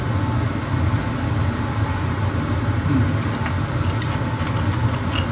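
Steady whir of a kitchen range hood extractor fan running. A few faint utensil clicks come in over the second half.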